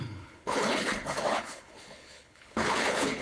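Lime mortar being scooped and scraped out of a plastic bucket, in two rough scraping bursts after a sharp click at the start.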